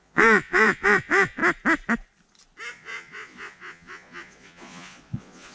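Duck call blown to imitate a mallard hen: a loud run of about seven quacks, then a softer, quicker string of quacks.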